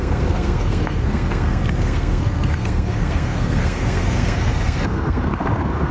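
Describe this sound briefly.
Car driving along a mountain road: a steady low rumble of road and engine noise.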